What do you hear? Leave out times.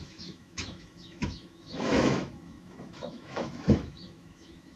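Handling noise from an 18 mm plywood wardrobe carcass being positioned.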